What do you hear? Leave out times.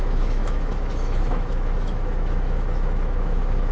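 Truck engine running with a steady low rumble and road noise, heard from inside the cab.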